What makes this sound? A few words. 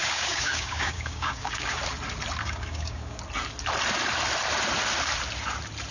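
water splash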